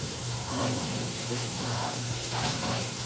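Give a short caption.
Diner background: a steady frying hiss from the grill, with dishes and cutlery clinking now and then and a few sharper clinks. Under it run a low steady hum and faint distant voices.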